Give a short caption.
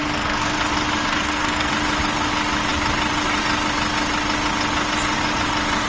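Hyundai 2.5-litre turbo-diesel engine idling steadily.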